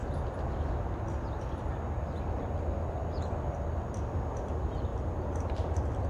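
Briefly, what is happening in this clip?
A horse walking on soft arena dirt, its hoofbeats muffled and faint under a steady low rumble and hiss, with scattered faint high ticks.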